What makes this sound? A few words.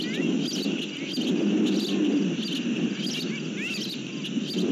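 insects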